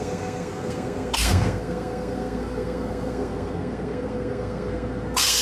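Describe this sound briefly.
Steady hum of a Metro-North M7 railcar running, heard inside its small restroom.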